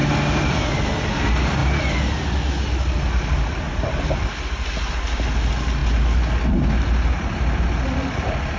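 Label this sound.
garbage truck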